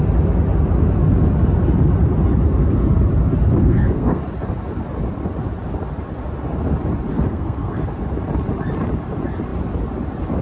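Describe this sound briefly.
Steady low rumble of a moving car ferry's diesel engines heard on board.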